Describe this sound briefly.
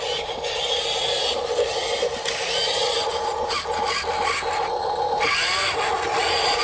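Radio-controlled model dump truck running, its steady motor hum mixed with engine noise from a sound module.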